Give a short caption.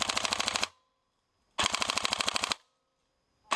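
Tokyo Marui HK416D airsoft electric rifle firing on full auto in three rapid bursts.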